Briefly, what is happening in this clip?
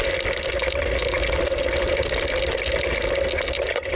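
Mountain bike riding over a rocky dirt trail, heard through a handlebar-mounted camera: a steady rush of wind and tyre rumble with constant rattling and clattering of the bike over stones.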